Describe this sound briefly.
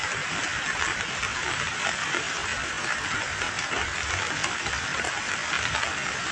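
Heavy rain falling onto muddy standing runoff water: a steady hiss of countless small splashes and patters.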